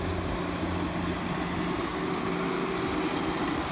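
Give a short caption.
New Holland T8050 tractor's six-cylinder diesel engine running steadily under load while pulling a disc cultivator through the soil, growing louder as the tractor comes close and passes.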